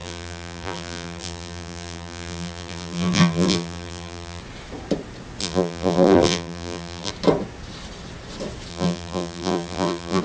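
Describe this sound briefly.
Small screwdriver working the steel saw nuts on a wooden hand-saw handle: light clicks and scrapes of the blade in the screw slots as the nuts are tightened, with scattered knocks of metal on wood.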